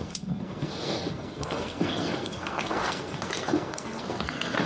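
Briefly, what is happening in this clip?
A harnessed Percheron draft horse moving about and getting into a hay bale: irregular clinks of harness hardware, rustling and knocks.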